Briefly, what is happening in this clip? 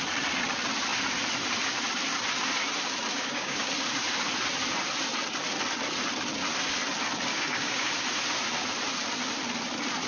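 Massed firecrackers of a Kerala temple fireworks display (vedikkettu) going off in a dense, unbroken barrage, the individual cracks merging into one steady din. It grows louder.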